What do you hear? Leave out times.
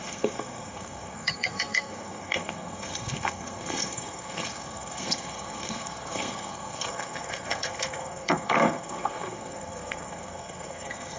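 Hand-cranked hay probe being bored into a round hay bale.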